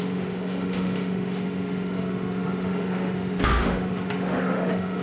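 A steady low hum, with one short metallic clank a little past halfway as a hand tool is picked up from the steel bench vise.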